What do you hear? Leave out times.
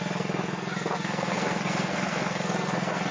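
A small engine running steadily at a constant speed.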